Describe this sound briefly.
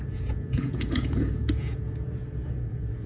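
A few light clicks and taps of handling.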